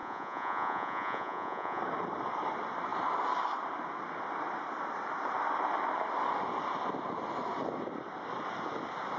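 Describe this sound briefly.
Distant noise of a twin-engine cargo jet rolling out after touchdown, swelling and fading, with gusty wind on the microphone.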